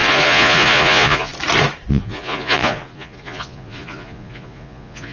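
Dyneema composite fabric bear bag being crumpled and crinkled by hand. There is a dense crackling for about a second and a half, then two sharper, louder crackles about a second apart, then faint rustling that dies away.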